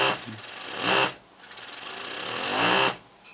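Vacuum pump of an AOYUE 474A++ desoldering station run through a linear speed control. Its hum rises steadily in pitch and loudness, then cuts off sharply, three times in a row, with a fourth run-up starting near the end.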